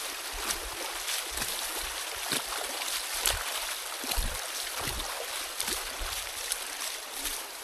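Walking outdoors with a handheld phone: a steady rushing hiss with irregular soft low thumps and a few short clicks.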